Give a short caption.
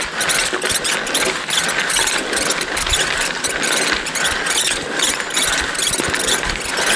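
Bicycle rolling over a gravel logging road: tyres crunching and the frame and bars rattling over stones.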